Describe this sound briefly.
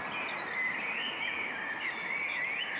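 Dawn chorus of many small birds chirping and singing, overlapping all the way through.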